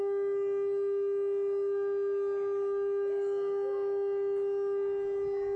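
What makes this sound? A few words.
conch shell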